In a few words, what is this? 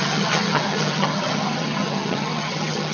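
engine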